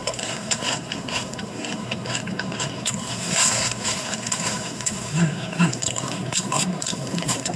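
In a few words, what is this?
chewing chips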